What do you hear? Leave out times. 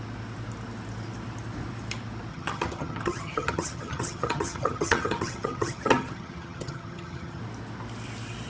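Water from a hose spray wand rinsing caked-on dust out of a refrigeration condenser coil's fins, a steady hiss with a low hum underneath.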